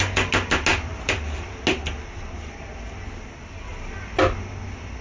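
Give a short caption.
A metal spoon clinking and scraping against a plastic bowl while stirring thick cake batter.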